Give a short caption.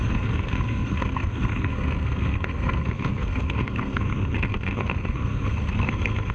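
Bandolero race car's single-cylinder Briggs & Stratton engine, heard from an onboard camera on the car, running hard at steady high revs while lapping a short oval.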